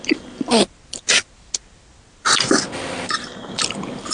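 A few short, quiet voice sounds and breathy hisses, with a couple of faint clicks between them.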